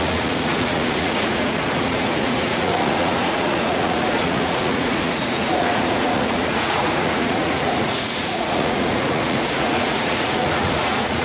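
Trumpf TC500R CNC punch press running its program, punching a steel sheet as the table moves it under the punch head: loud, continuous mechanical noise.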